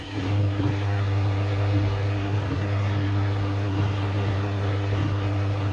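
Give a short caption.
Kogan 9 kg front-loading washing machine running on a quick-wash cycle.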